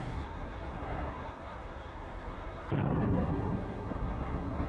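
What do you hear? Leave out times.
Phreatic steam-blast eruption where lava meets ground water: a steady noisy rush from the erupting vent.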